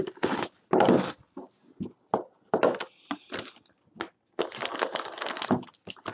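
Plastic shrink-wrap being torn off a sealed Panini Court Kings basketball card box and the cardboard box opened by hand: irregular crackling and crinkling with sharp clicks, busiest about four and a half seconds in.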